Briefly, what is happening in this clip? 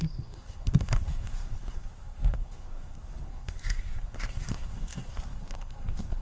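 Scattered rustles and short clicks, about ten spread unevenly, over a steady low rumble.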